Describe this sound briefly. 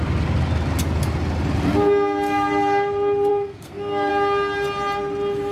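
CC 201 diesel-electric locomotive running past with a low engine rumble.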